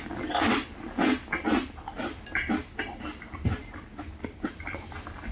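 Close-up chewing of a spoonful of fried yucca snack soaked in gumbo, a wet crunch about one and a half times a second that softens after the first couple of seconds.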